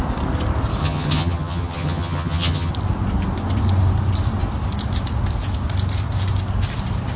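Tortoise walking on concrete: its claws tap and scrape in light, irregular clicks over a faint low rumble.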